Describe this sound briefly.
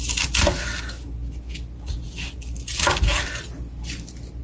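Chef's knife cutting green onion stalks on a wooden cutting board: a few separate cuts, the blade knocking on the board each time.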